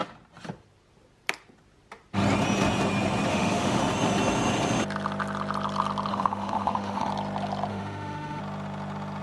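Bean-to-cup coffee machine at work: a few clicks as the mug is set in place and the machine started, then a burst of grinding about two and a half seconds in. From about halfway through the grinding gives way to the pump's steady hum as coffee pours from its twin spouts into the mug.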